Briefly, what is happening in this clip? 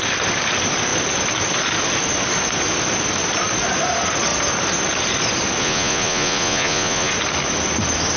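Steady, high-pitched insect chorus, an unbroken shrill drone.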